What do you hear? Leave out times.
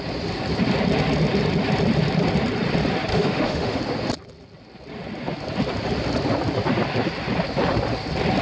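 Wind and road noise on a bicycle-mounted camera riding at race speed.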